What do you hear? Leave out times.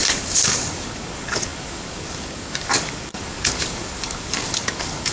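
Scattered snaps and rustles of hooves moving over twigs and leaf litter as red deer hinds and wild boar shift about.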